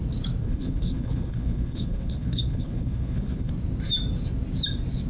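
Marker writing on a glass lightboard: a run of short scratchy strokes, with two sharper high squeaks of the tip on the glass about four seconds in and again near the end. A steady low background hum runs underneath.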